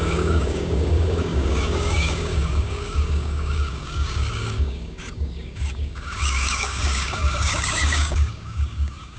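WPL C24 RC truck's small electric motor and gearbox running as it crawls over wet dirt hauling a load of cassava logs, with geese honking in the background.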